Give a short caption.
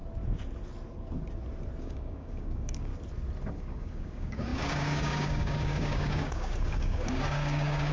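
Rescue boat's engines running, with wind on the microphone.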